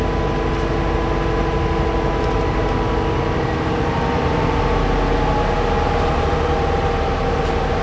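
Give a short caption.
Running sound heard aboard a Keio city route bus: the diesel engine and drivetrain under way.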